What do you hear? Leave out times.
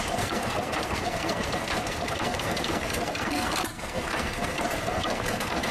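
Sandwich 4 hp stationary gas engine running, a steady rapid clatter of ticks from its moving parts.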